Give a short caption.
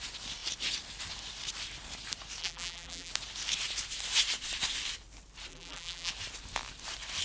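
White rubber gloves rubbed, squeezed and flexed close to a microphone: dry rustling with quick sharp snaps.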